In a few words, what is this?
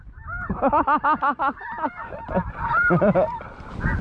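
shotgun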